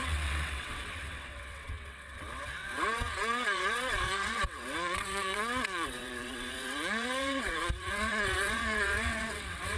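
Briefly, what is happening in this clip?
A 65cc two-stroke motocross bike's engine is ridden hard.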